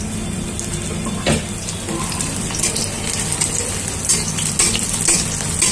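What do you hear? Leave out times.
Besan-battered onion rings deep-frying in hot oil in a steel kadhai.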